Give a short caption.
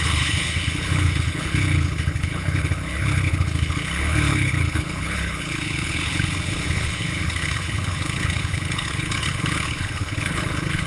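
ATV engine running at low riding speed over a rocky creek-bed trail.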